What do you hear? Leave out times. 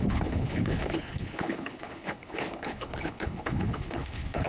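Scattered plastic clicks and knocks from a wiring-harness connector being handled and fitted under a pickup's hood.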